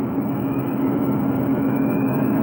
Sound effects > Objects / House appliances
Spinning up the sunny SF-T7945 under desk treadmill to full speed and letting it stop, done 3 times #0:05 : Remote used to set treadmill to full speed, stops afterwards due to no person detected, recorded from the front #0:25 : Same as 1, recorded from the back #0:40 : Treadmill set to full speed, ran on for a few seconds, and then dismounted, has the most time spent at full speed, recorded from the front Beeper was covered with glue to make quieter but can still be heard Recorded using motorola one 5G ace internal microphone Silence cut out using audacity